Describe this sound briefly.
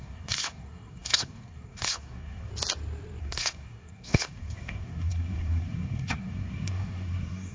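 Stick welding on steel square tubing.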